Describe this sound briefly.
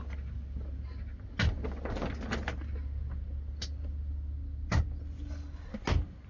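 Scattered knocks, clinks and rustles of food preparation by hand: sliced potatoes and dough are worked in aluminium bowls, and a cloth is handled.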